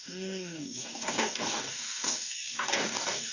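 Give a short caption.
Finely chopped cauliflower sizzling as it roasts in a little oil in a metal pan.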